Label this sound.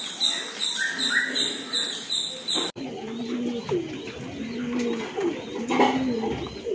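pigeon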